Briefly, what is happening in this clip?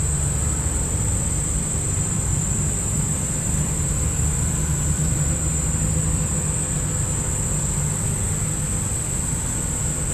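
Outdoor ambience: a steady high-pitched insect drone over a low rumble.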